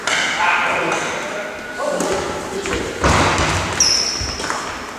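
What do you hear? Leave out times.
Badminton rackets striking a shuttlecock in a doubles rally: a run of sharp hits that echo in a large sports hall, mixed with short high squeaks of shoes on the wooden court.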